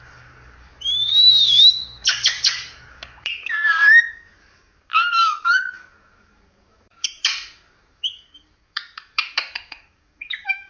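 Rose-ringed (Indian ringneck) parakeet giving a series of short whistled calls and chirps that glide up and down in pitch, with sharp clicks in between. The calls come in several bursts separated by short pauses.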